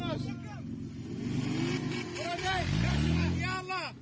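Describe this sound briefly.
Off-road 4x4 SUV engines revving hard under load as they climb steep dirt slopes, the pitch rising and falling again and again as the throttle is worked.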